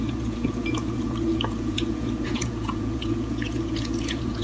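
Corgi puppy chewing waffle and strawberry pieces from a ceramic bowl: soft, irregular smacks and small clicks.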